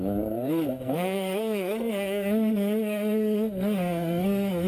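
Motocross bike engine, heard from the rider's helmet, revving up and down briefly, then held at high revs at a near-steady pitch with small wobbles as the bike accelerates along a straight, with a short dip in revs past the middle.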